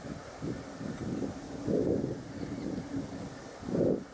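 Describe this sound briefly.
Wind gusting on an outdoor microphone: irregular low rumbling buffets come and go over a steady hiss, with a few faint bird chirps.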